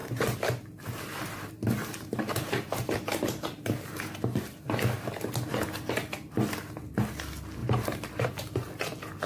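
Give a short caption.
A spoon stirring a thick grated-potato batter in a plastic bowl: irregular scraping, squelching and knocks against the bowl's side.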